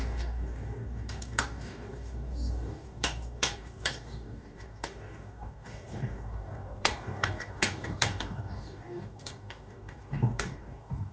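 Irregular sharp clicks and taps from a small glass pressing a crumb base into a square metal cake frame, the glass knocking against the frame and tray. A low hum stops about two and a half seconds in.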